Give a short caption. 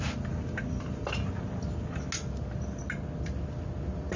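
MMA-120S stick welder's arc striking short tack welds.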